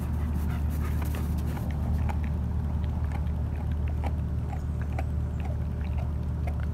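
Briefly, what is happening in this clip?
German Shepherd chewing and crunching raw chicken bones.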